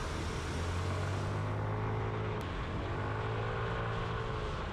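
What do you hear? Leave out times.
Wind rushing over the microphone with street traffic while riding a motor scooter through city traffic.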